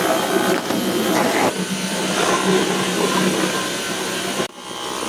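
Dyson V12 Detect Slim cordless stick vacuum running steadily with its motorised brush-bar head on a shag rug. The drone drops out abruptly about three-quarters of the way through and swells back up.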